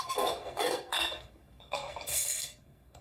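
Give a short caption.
Glass Ball canning jars clinking and knocking against each other as they are handled in and out of their box: a series of clinks with short ringing.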